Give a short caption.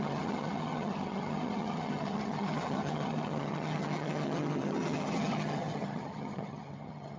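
A Humsafar Express passenger train hauled by a WDP4D diesel locomotive passes at speed.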